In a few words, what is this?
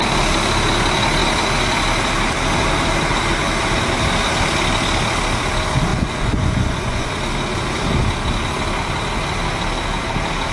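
bus engine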